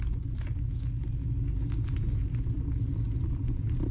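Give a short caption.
Mountain bike riding along a dirt singletrack: a steady low rumble of tyre noise and wind on the microphone.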